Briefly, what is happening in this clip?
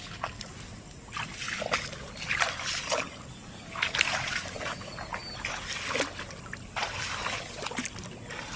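Legs wading through shallow water over mud, with an uneven splash and slosh at each step, over a low steady rumble.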